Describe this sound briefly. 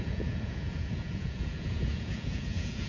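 Freight train cars rolling past at speed: a steady, loud rumble and clatter of steel wheels on the rails. It grows a little louder.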